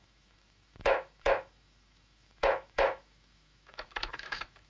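Two pairs of sharp wooden knocks, then a quick flurry of lighter taps near the end, as a cue before a take begins.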